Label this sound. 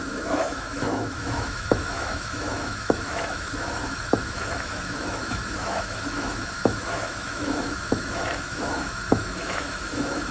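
spoon stirring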